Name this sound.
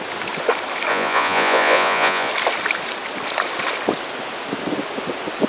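fish splashing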